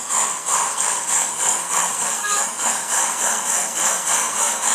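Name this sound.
model steam locomotive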